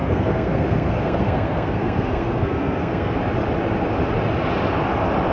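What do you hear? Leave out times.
The twin CFM56-3 turbofan engines of a Boeing 737-400 airliner at climb thrust just after takeoff, a steady jet rumble as it climbs away.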